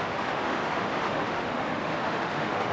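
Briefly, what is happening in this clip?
Steady rushing noise of a Stratos 201 Pro Evolution bass boat running at speed. Wind on the microphone, water on the hull and the outboard motor blend together with no distinct engine tone.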